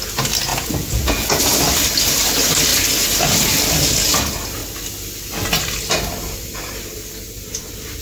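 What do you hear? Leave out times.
Cooking sounds at a stove.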